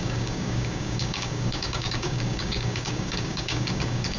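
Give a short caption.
Computer keyboard keys clicking in quick, irregular runs of typing, over a low steady hum.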